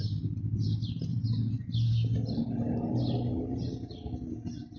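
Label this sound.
bird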